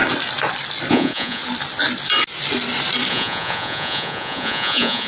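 Sliced onions, green chillies and tomatoes sizzling in hot oil in a metal kadai, with a metal ladle scraping and knocking against the pan now and then as they are stirred.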